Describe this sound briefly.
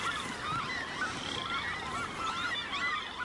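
A dense spring chorus of birds and frogs calling from the marsh: many overlapping chirping calls.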